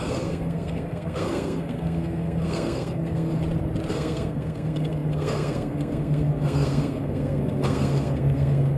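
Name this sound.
running footsteps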